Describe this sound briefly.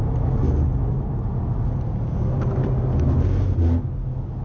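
Cabin sound of a 2018 Subaru WRX STI Type RA at track speed: its turbocharged 2.5-litre flat-four engine running under load over a steady low rumble of road and tyre noise, with a few short knocks.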